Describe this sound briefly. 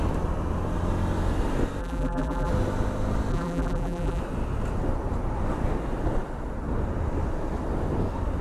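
Honda SP125 motorcycle riding at road speed: its single-cylinder engine running under a heavy, steady rumble of wind and road noise on the microphone, with traffic around it.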